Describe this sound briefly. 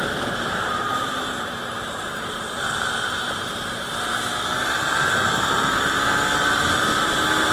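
Motorcycle engine running under way with wind noise rushing over the microphone; the engine note sags and swells.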